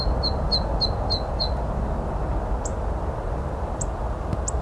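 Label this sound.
bird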